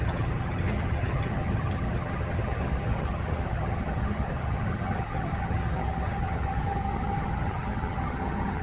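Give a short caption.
Tram running along its tracks, heard from inside the passenger cabin.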